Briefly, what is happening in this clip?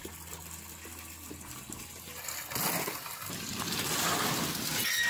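Peeled apples tipped from a wire strainer into a large steel pot of water under a running hose.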